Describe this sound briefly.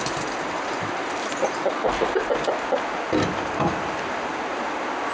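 A hen clucking.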